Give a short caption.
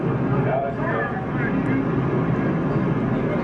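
Steady low rumbling noise from an old outdoor news film's soundtrack played over room speakers, with a few murmured voices.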